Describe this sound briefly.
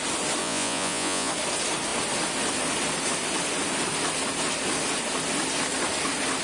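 Shanbao PE 250×400 jaw crusher running and crushing rock: a loud, steady, dense clatter of stone breaking between the jaws.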